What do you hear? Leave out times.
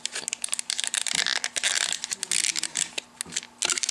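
Thin clear plastic packaging crinkling and crackling as fingers work a small toy figure out of its plastic bag, with many quick snaps and rustles.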